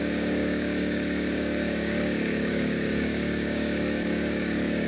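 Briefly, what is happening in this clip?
Engine-driven mud pump running steadily, pumping water down the jetting pipe to drill the well shaft.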